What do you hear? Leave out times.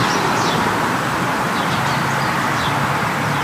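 Outdoor backyard ambience.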